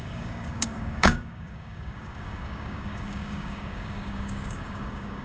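A car's rear door shut with a single sharp thud about a second in, a fainter click just before it, over a steady low rumble and faint hum.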